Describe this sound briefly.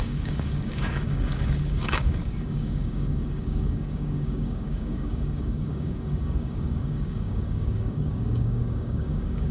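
A steady low rumble of outdoor background noise, with a few sharp clicks from handling a spinning reel.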